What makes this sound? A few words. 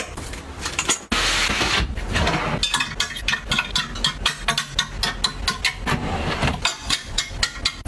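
clothes hanger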